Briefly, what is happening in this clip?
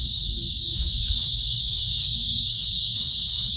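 A steady, high-pitched summer chorus of cicadas, with a low rumble underneath.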